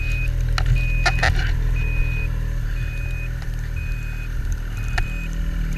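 Ski-Doo 800 snowmobile's two-stroke engine running low and steady, with its reverse-warning beeper sounding about once half a second in short, steady-pitched beeps, which signals that reverse is engaged. A few sharp knocks come about a half and one and a half seconds in.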